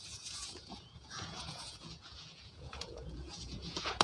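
Hands squeezing and crumbling dry cement powder: soft gritty rustling in a few bouts, with one sharp click about three seconds in.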